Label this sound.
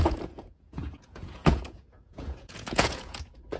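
plastic packaging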